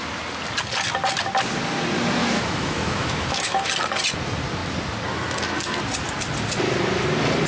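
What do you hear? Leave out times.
Wooden pestle knocking in a clay mortar while pounding chilies, several sharp knocks spread through, over a steady street-stall background of voices and traffic hum.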